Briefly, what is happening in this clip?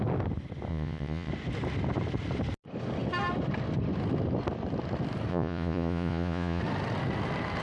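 Steady road and wind noise from a moving vehicle, with wind rushing over the microphone and faint horn tones from traffic at times.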